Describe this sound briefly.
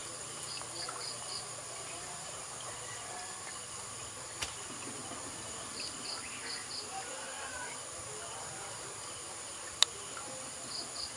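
Insects calling: a steady high drone.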